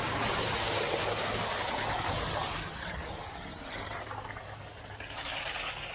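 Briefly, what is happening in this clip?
Concrete pump truck running steadily.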